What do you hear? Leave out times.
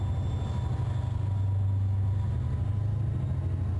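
CSX freight train of autorack cars rolling past close by: a loud, steady rumble of steel wheels on the rails, with faint thin wheel squeal above it.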